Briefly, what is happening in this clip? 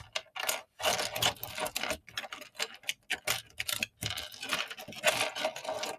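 Plastic Lego bricks clicking and clattering in rapid, irregular bursts as a model is pulled apart and the pieces handled.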